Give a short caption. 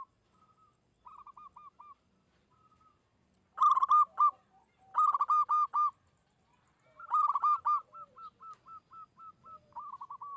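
Zebra dove (local perkutut) singing: repeated phrases of quick, evenly spaced cooing notes, some phrases soft and several much louder.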